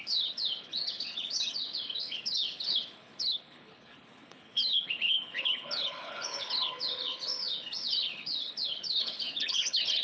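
Kecial kuning (Lombok yellow white-eye) giving rapid, sharp down-slurred 'ciak' chirps, about three to four a second, with a short pause about three and a half seconds in before the chirping resumes and gets denser near the end.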